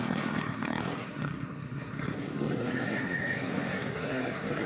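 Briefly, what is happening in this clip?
Quad bike (ATV) engine running and revving, its pitch rising and falling as the throttle is worked.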